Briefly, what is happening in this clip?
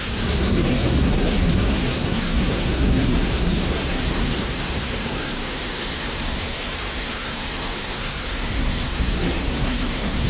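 Steady rain hissing, with low rolls of thunder that come and go.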